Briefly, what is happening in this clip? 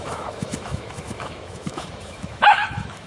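Horse hooves thudding on grass at a canter.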